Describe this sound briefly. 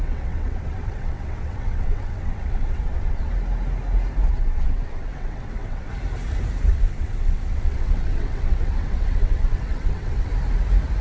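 Car driving along: a steady low rumble of engine and road noise.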